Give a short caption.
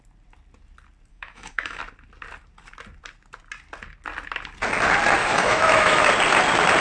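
Clear plastic sheet crinkling and rustling as it is handled.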